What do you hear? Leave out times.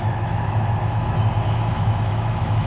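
Mirage volcano show erupting.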